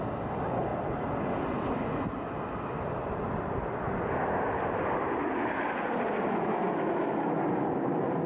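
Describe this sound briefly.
Nine BAE Hawk T1 jets of the Red Arrows, each with a single Adour turbofan, flying over in close formation.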